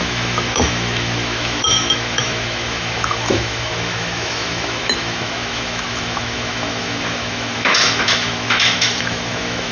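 Eating utensils clicking and clinking against a bowl as a child spoons up rice. Scattered sharp clinks come first, a few ringing briefly, then a closer run of louder knocks near the end.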